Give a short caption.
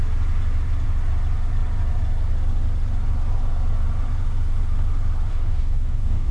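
Steady low rumble of a car driving, from its engine and tyres on the road.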